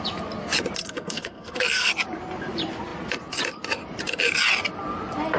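Dry chili mixture being scraped by hand out of an enamel bowl into a clay mortar: dry scraping and rustling with many small clicks, with longer scrapes about one and a half seconds in and again past the middle.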